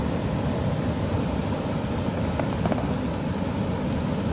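Steady rushing background noise, heaviest in the low end, with a few faint clicks about two and a half to three seconds in.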